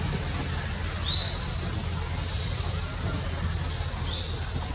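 A bird repeating a short, high, rising chirp, heard twice about three seconds apart over a steady low background rumble.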